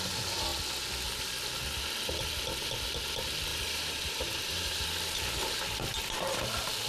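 Beef strips sizzling in a hot pot with a steady hiss while they are scooped out with a metal slotted spoon. The spoon scrapes lightly and then clinks sharply a few times about six seconds in.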